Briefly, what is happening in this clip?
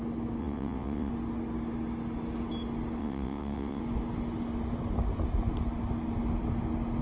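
Heavy vehicle engine running steadily, a constant drone with a fixed hum.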